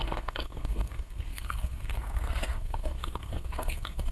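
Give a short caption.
A person chewing and crunching food right at a clip-on microphone, with many short sharp crunches and wet mouth clicks.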